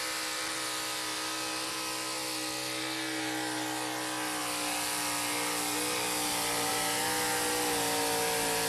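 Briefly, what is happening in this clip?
Chevy pulling truck's engine run hard on a pull.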